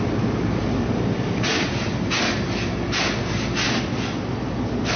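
Footsteps scuffing on a concrete floor: five short scrapes at walking pace, about two-thirds of a second apart, over a steady low background hum.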